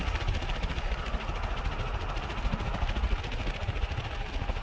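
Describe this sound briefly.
Road noise from a moving vehicle: a steady low engine rumble with tyre and traffic noise along a city road.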